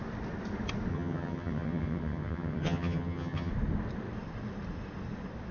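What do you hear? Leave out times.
Wind buffeting a GoPro action camera's microphone on a moving bicycle, with road rumble and scattered sharp clicks and rattles.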